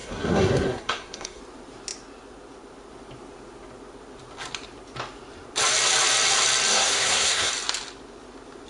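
Small handheld cordless electric screwdriver running steadily for about two seconds, driving a screw in the variac's housing. Before it comes a handling thump and a few light clicks.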